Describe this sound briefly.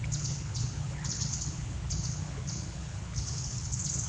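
Outdoor ambience of chirping trills from wildlife.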